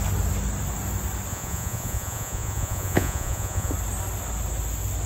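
Steady high-pitched chorus of crickets in summer woodland, with one short faint click about three seconds in.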